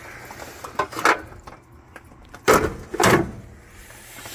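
A few short knocks or thumps, two small ones about a second in and the two loudest close together about three seconds in.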